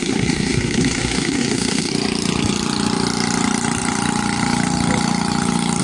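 Caterpillar excavator's diesel engine running steadily, a little louder from about one and a half seconds in; the engine is throwing heavy black smoke.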